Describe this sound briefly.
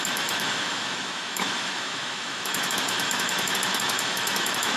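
Computer mouse clicking over a steady hiss.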